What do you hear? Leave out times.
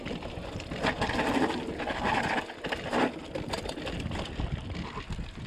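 Mountain bike riding over a rough trail.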